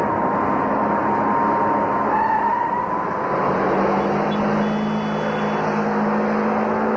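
Busy city street traffic, with cars driving close past.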